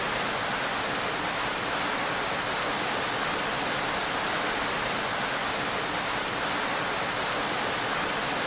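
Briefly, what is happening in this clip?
Gentle rain falling steadily on window glass: an even hiss of many drops, with faint scattered ticks of single drops.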